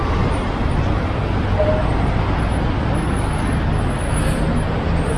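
Street traffic: a steady noise of car engines and tyres on a city road. A low steady hum begins near the end.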